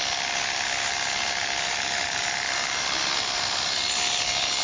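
Corded electric hair clippers running with a steady buzz, which grows a little louder and brighter about four seconds in.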